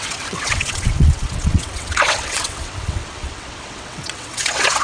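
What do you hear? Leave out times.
Wet mud and water squelching and splashing underfoot and under hand.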